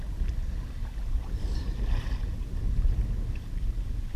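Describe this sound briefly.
Wind buffeting the microphone with a steady low rumble.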